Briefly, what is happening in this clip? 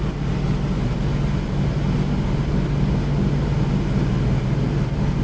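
A steady low mechanical hum that does not change.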